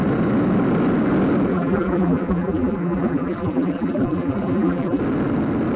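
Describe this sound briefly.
Dense, steady rumbling noise drone of a lo-fi raw black metal intro piece.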